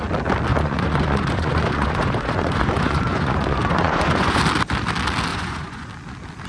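Speedboat running at speed over open water, with heavy wind buffeting the microphone over the motor and rushing water; it drops noticeably quieter after a sudden break about four and a half seconds in.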